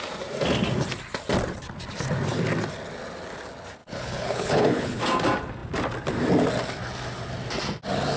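Skateboard wheels rolling and scraping on a concrete skatepark surface, with a steady rumble and grind. It comes in three stretches, each cut off abruptly, about four and eight seconds in.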